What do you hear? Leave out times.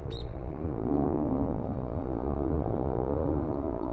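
Boeing 747-400's four General Electric CF6-80C2 turbofans at climb power just after takeoff: a broad jet rumble that grows steadily louder.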